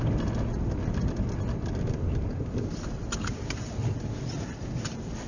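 Car cabin road noise from a car driving on a snowy road: a steady low rumble of tyres and engine that eases off gradually, with a few light clicks around the middle and near the end.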